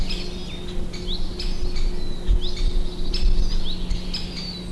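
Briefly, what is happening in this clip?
Many small birds chirping and twittering, short quick calls throughout.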